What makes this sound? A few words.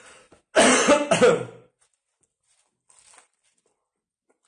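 cough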